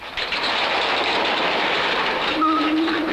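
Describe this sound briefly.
Steady mechanical rattling and rushing from a motorized wall display panel being moved into view.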